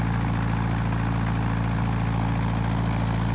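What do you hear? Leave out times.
A heavy engine idling steadily: a constant low hum that neither rises nor falls.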